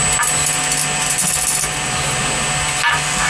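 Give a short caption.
Light metallic clicks, scrapes and knocks of a cheap metal kettle barbecue's bowl and wire handle being handled and fitted together by hand.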